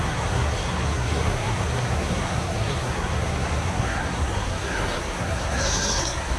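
Steady rushing of flowing river water, with a low rumble underneath. A few faint bird chirps come through, and a short burst of high rapid ticking sounds about five and a half seconds in.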